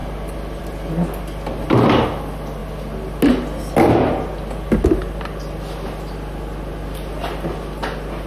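A few knocks and clatters of kitchen things being handled and set down. The two loudest come about two and four seconds in, each trailing off briefly, with sharp clicks just before the second and about a second after it.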